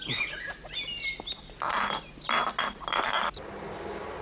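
A few faint bird chirps, then glassy clinking of small hard objects being handled, many quick strokes in clusters lasting about a second and a half.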